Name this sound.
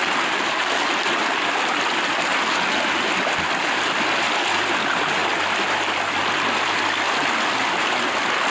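river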